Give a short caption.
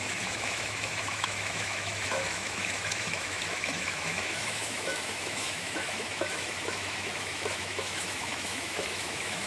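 A river rushing steadily, with occasional short clicks of a wooden spatula against the frying pan.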